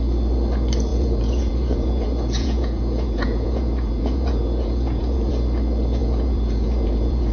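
Soft wet clicks and squishes of fingers picking apart cooked fish, with faint chewing, over a steady low hum.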